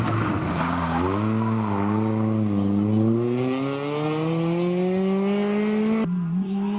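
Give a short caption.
Renault Clio Williams rally car's 2.0-litre four-cylinder engine driven hard.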